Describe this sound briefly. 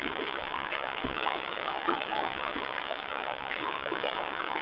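Running water of a mountain stream, a steady rush with small splashes.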